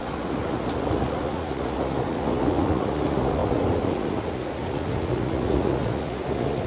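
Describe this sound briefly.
Recorded thunderstorm: a steady hiss of rain.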